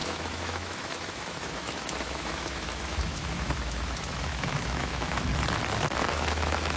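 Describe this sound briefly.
Steady rain falling on puddles, wet grass and leaves, a dense patter of drops.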